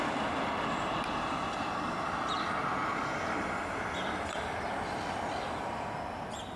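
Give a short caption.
Airbus A330-302 airliner on approach passing overhead.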